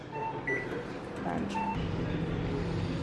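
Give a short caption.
Microwave oven being loaded and started.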